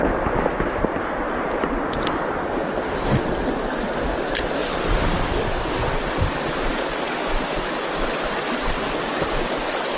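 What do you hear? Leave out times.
Shallow creek water running over stones in a steady rush, with a few faint sharp ticks now and then.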